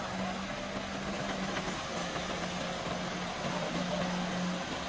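Sinotruk concrete mixer truck's diesel engine running steadily, turning the drum as it discharges concrete down the chute, with a steady low hum under a wash of noise.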